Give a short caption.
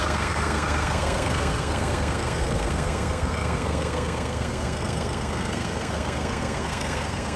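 Mercedes-Benz Actros 1842's straight-six diesel engine idling steadily, a low even hum.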